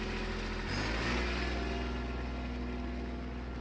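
Compact tractor engine running steadily, then revving up about a second in as the throttle is opened and holding at the higher speed. The higher engine speed gives the spreader's hydraulics more flow.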